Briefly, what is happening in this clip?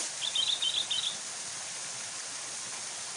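Steady rush of a small waterfall and stream.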